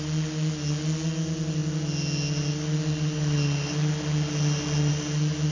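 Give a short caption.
Quadcopter drone's electric motors and propellers whining loudly close to the microphone, the pitch wavering as the drone manoeuvres.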